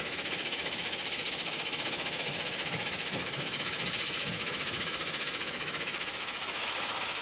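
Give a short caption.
Gravel-pit machinery running: the dense, steady clatter and rumble of a stone crusher and rock drill.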